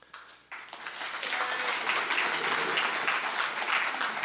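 Congregation applauding, starting about a second in, building and then holding steady.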